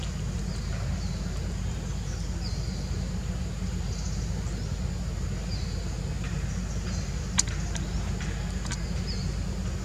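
Outdoor ambience: a steady low rumble with faint, short high chirps now and then, and a single sharp click about seven seconds in.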